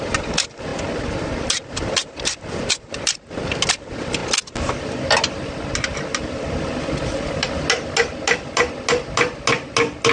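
Repeated metal strikes of a hammer on a screwdriver wedged into the sealant seam between a Toyota 2AR-FE engine's stamped steel oil pan and the block, breaking the pan loose from its glue. The taps come in an uneven flurry, then an even run of about three to four a second, each with a short ring from the pan.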